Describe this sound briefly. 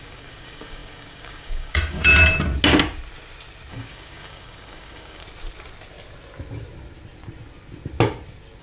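Meat, potatoes and greens in a frying pan giving a faint, steady sizzle, broken by sharp knocks.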